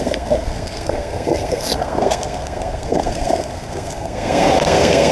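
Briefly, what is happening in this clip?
A geothermal hot pool bubbling, heard as faint, irregular small pops and crackles over a soft hiss.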